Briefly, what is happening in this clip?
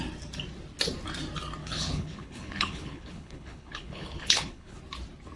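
Close-up wet chewing and lip smacking of a person eating chicken and rice by hand, with many sharp mouth clicks throughout.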